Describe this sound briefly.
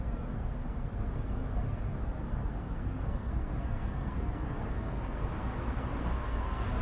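Road traffic noise.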